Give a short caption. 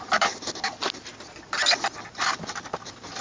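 Steel strings of an electric guitar being handled and wound onto the headstock tuners during restringing: a busy run of rattling, scraping and clicking.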